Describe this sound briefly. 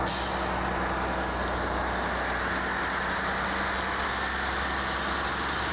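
Boeing 787-8 Dreamliner's jet engines running at taxi power.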